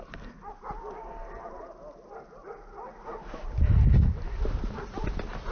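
Hunting dogs barking, their calls wavering in pitch, with a loud low thump on the microphone about four seconds in.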